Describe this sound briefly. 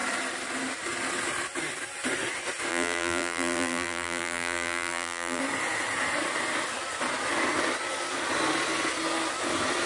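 Worx WG324E 20 V cordless pruning chainsaw running and cutting into a wooden stump.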